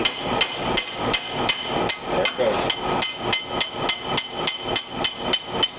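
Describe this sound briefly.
Hammer blows on a long steel drift rod against a Ford Model A transmission, knocking out the old pedal shaft and fork.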